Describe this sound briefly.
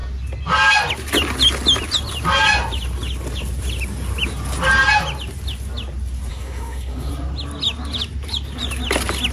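Pekin ducklings peeping continually, many short, high, rising peeps overlapping.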